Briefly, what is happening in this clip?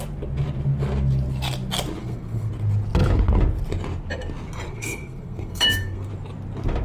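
Steel spoon and fork clinking and scraping against a ceramic bowl and plate.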